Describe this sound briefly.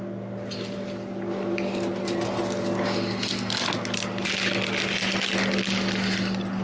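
A steady engine drone that slowly grows louder.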